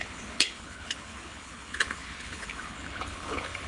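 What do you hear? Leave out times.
A pot bubbling steadily on the burner.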